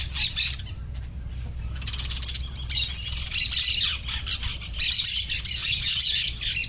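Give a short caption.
Dense chorus of many birds chirping and squawking over a low steady hum.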